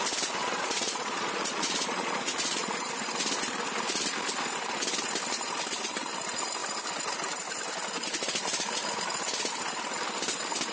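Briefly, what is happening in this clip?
Single-cylinder power-tiller diesel engine running steadily with a fast, hard clatter.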